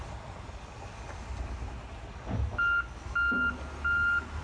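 A heavy vehicle's reversing alarm starts about two and a half seconds in: a steady single-pitched beep repeating about one and a half times a second, over a low rumble.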